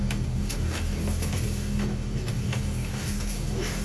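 Scattered light clicks and taps, about a dozen at uneven intervals, over a steady low hum.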